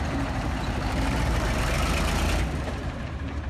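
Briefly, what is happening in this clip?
Diesel dump truck engine running as the truck pulls away slowly.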